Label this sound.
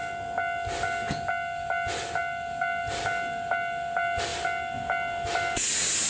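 steam locomotive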